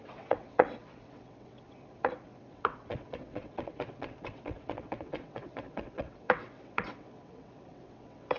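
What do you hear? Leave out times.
Kitchen knife chopping greens on a bamboo cutting board.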